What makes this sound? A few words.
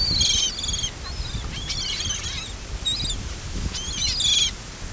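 gull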